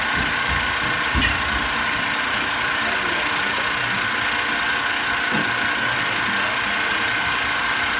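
TRS21 solvent recovery pump running steadily with a continuous hum, pushing butane through a closed-loop extraction column while the solvent starts to flow. A single short knock comes about one and a half seconds in.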